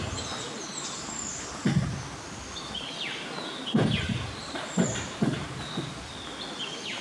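Several wild birds calling with short, high chirps and whistles over a faint background hiss, with a few low knocks, the sharpest about three and a half seconds in.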